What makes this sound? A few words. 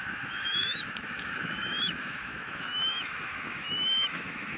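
bald eagle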